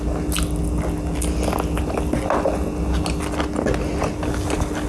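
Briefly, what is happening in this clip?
Close-miked eating: crunching bites and chewing of saucy fried chicken, with many sharp crunches spread through. A faint steady hum runs underneath.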